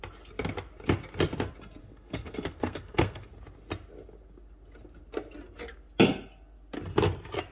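Aluminium drink cans knocking and clunking against each other and the cooler's shelf and interior as they are pulled one by one out of a small 4-litre mini cooler. A string of irregular sharp knocks, with a couple of louder clunks near the end.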